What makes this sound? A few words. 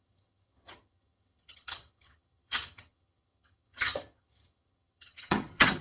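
spark plug cap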